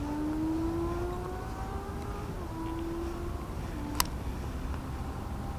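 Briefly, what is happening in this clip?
A vehicle engine accelerating.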